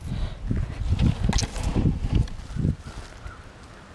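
Footsteps on grass and dead leaves: a run of dull thuds, about three a second, with one sharp click about one and a half seconds in.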